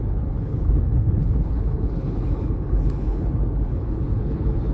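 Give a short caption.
A car at highway speed, heard from inside the cabin: a steady low rumble of road and engine noise.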